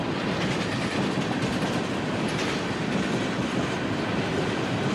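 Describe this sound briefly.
Freight train of tank cars rolling past: a steady, loud rumble of wheels on rail with clickety-clack from the wheels passing over the track.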